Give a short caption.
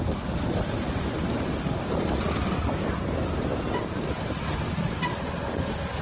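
Motorcycle taxi engine running with the rush of busy road traffic while carrying a pillion passenger.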